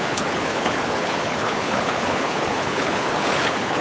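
Steady rush of a shallow creek flowing over rocks and riffles, an even wash of water noise with a few faint ticks.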